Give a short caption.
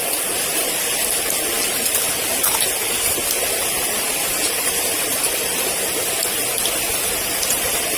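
Mountain stream running steadily.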